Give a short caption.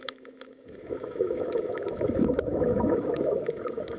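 Scuba breathing heard underwater through the camera housing.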